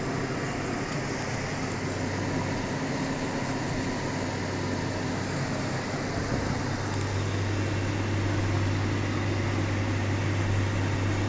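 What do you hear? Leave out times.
Massey Ferguson 6480 tractor engine running steadily under load, heard from inside the cab while pulling a Lely Terra power harrow through peat.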